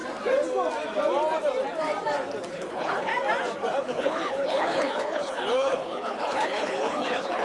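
Crowd chatter: many men's voices talking over one another at once, with no single voice standing out.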